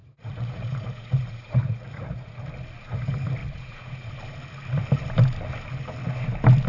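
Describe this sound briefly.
Wind buffeting the microphone and water rushing along the hull of a Thistle dinghy under sail, a steady rumbling wash that swells and eases, with a few sharp knocks.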